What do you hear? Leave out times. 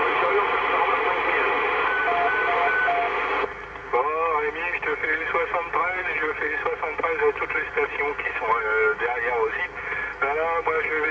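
CB radio receiving a weak AM transmission on channel 19: a voice half-buried in loud static hiss.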